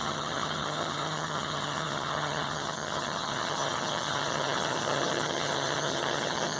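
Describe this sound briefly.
John Deere 4045 four-cylinder diesel engine of a Chicago Pneumatic CPG 120 95 kW generator set running steadily, heard with the enclosure doors open.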